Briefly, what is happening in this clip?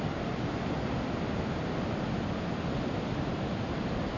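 Ocean surf breaking steadily offshore, a continuous even rush of waves, mixed with wind noise on the microphone.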